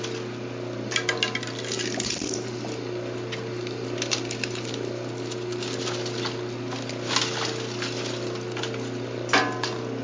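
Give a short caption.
Small twin-shaft shredder running with a steady electric-motor hum while its cutter blades chew through 3D-printed plastic supports and failed prints, with irregular sharp cracks and clatters as pieces snap.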